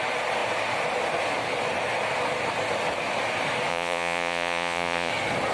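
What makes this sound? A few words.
passing train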